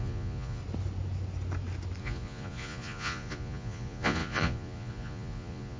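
Glossy slime being handled: faint sticky crackles and clicks, then two sharp pops about a third of a second apart a little past four seconds in.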